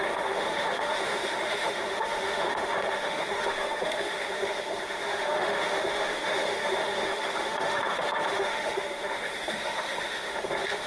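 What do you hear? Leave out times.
Water washing against the hulls of a kayak catamaran under sail, with wind noise.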